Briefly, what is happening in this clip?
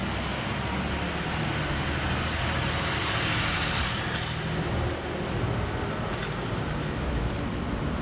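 Street traffic: a vehicle passes.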